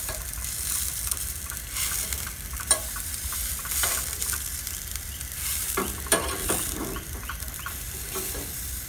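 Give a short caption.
Sausages sizzling in a steel skillet on a Coleman 413G camp stove, with scattered clicks and scrapes of a metal utensil against the pan as they are turned.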